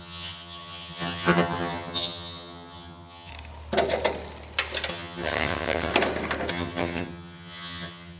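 Clicking, clattering and scraping of metal parts being handled and fitted against an aluminium airframe, in two spells: one about a second in, another from about four to seven seconds in. A steady low hum runs underneath.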